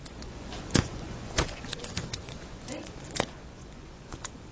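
Plastic LEGO bricks being handled and pressed together, with a few sharp clicks and clatters, the loudest about a second in and again about three and a half seconds in, and lighter clicks from loose pieces between them.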